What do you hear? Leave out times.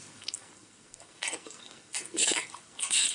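Close-miked chewing of spicy noodles, many short wet mouth noises following one after another.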